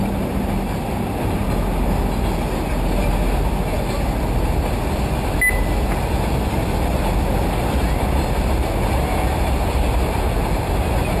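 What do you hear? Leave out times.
Steady low rumble of wind on the microphone under a general noise haze.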